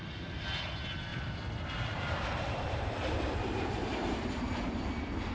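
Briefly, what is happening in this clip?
An airplane flying past.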